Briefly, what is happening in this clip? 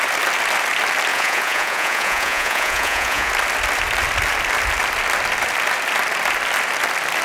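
Large audience applauding.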